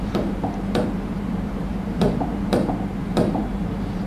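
Sharp taps on an interactive touchscreen board as its toolbar buttons are pressed: about five separate clicks at uneven intervals. A faint steady hum runs underneath.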